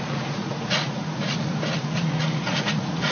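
Sharpie marker writing on paper: a few faint, short strokes as a bracketed expression is drawn, over a faint steady low hum.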